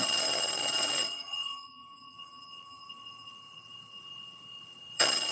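Automatic Electric Model 21 wall telephone's ringer bells ringing on a ring cycle sent by a line analyzer: a ring stops about a second in, the gongs fade out over the next few seconds, and the next ring starts again near the end. The ringer is answering incoming ring current, part of the phone's final checkout.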